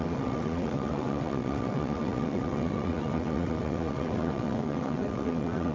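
Cabin noise inside a Bombardier CRJ-900 regional jet on landing approach: a steady rush of engine and airflow noise with a steady low hum and a fainter, higher steady tone. The jet's engines are mounted at the rear, beside the aft cabin.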